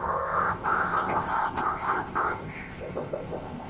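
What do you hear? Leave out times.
Gamefowl chickens clucking.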